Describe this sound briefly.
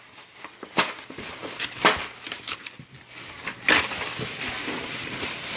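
Cardboard boxes and packaging being handled inside a shipping carton.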